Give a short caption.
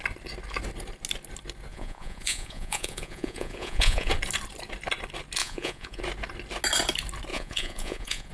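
Close-miked eating: a metal spoon and fork clinking and scraping on ceramic plates, with chewing of buckwheat and vegetable salad between the clinks. Several louder knocks of cutlery against plate stand out among the many small clicks.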